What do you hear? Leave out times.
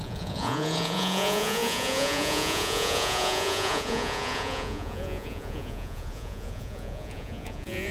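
Burnout: tyres squealing steadily over a revving car engine.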